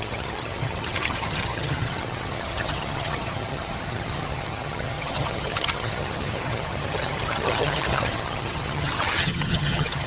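Shallow river current flowing steadily. Wind buffets the microphone with a heavy low rumble from about eight and a half seconds in.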